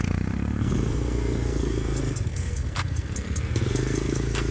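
Four-wheel ATV engine running and revving up as the quad is ridden over sand, its pitch rising twice, with a couple of sharp clicks.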